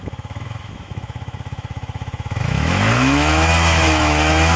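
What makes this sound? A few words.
motorcycle exhaust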